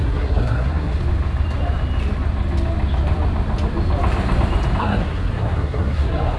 in the Park, Construction noise, Elderly chatting, Student